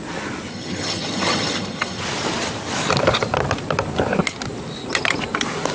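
Handling noise from a camera being picked up and turned by hand: a faint rustle, then a quick run of small clicks and knocks in the second half, one sharper than the rest.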